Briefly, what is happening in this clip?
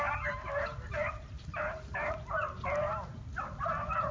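A small pack of 13-inch male beagles baying, a quick run of short overlapping calls, as hounds give voice while running a rabbit's track.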